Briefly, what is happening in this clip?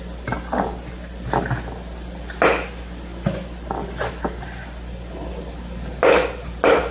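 A metal utensil clinking and knocking against a ceramic bowl as fried dough balls are rolled in cinnamon sugar. The knocks are irregular.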